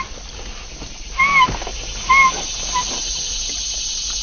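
An animal calling: short, clear, arched calls, four of them in the first three seconds, over a steady high hiss.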